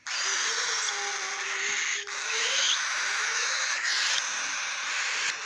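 Cockatiel chicks giving long, raspy hissing calls, broken by a few short pauses.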